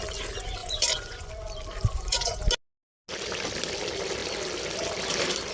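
A metal ladle stirring thin, simmering gravy in an aluminium pot: liquid sloshing and trickling, with a few sharp clinks of the ladle against the pot. The sound drops out completely for about half a second just before the three-second mark.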